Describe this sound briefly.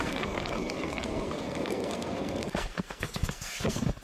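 Steady rush of a camp stove's flame under a cooking pot, with a few metal clinks of the pot, lid and spoon.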